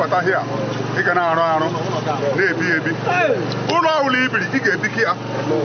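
Men's voices speaking and exclaiming, partly overlapping, over a steady low hum.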